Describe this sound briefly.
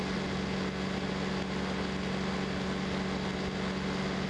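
Light aircraft engine and propeller droning steadily in flight, with wind rush over the microphone.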